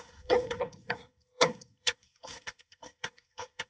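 Grease gun being pumped on a combine harvester's grease fitting: a run of short mechanical clicks, about three a second, the first few louder. Something is blocking the grease from going through, which the greaser puts down to the gun or the fitting.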